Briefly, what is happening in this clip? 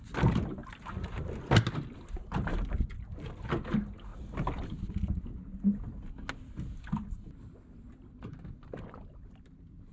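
Knocks and thumps on the deck and hull of a small fishing boat over a steady low hum.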